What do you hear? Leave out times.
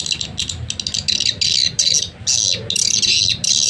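Recorded swiftlet call sound played loud through a pair of horn tweeters: a continuous, dense, high-pitched chirping and twittering.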